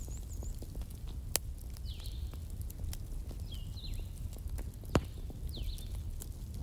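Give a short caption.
Wood fire crackling, with a steady low rumble under many small crackles and three louder sharp pops.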